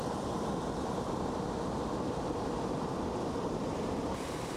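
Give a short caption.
Hot-air balloon's twin propane burners firing.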